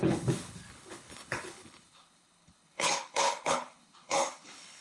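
Sharp knocks and taps of a utensil against a mixing bowl as baking margarine is scraped into the dry ingredients. A loud cluster comes first, then after a short pause five separate knocks over the last few seconds.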